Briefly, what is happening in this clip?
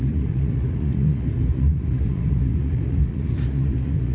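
Cabin noise of an ATR 72-600 taxiing after landing: its Pratt & Whitney PW127 turboprop engines and propellers run with a steady low drone and several even humming tones.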